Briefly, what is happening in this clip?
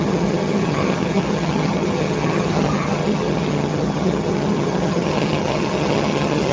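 Steady rushing noise of commercial gas burners lit under large stockpots, with the low drone of a kitchen fan, stronger over the first two-thirds.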